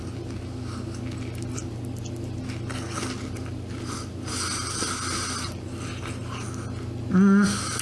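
A mouthful of cereal and milk being chewed with the mouth closed, faint and soft. About seven and a half seconds in comes a short hummed "mm", the loudest sound.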